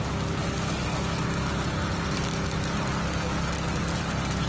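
Steady low motor hum, unchanging, like an engine or electric motor running.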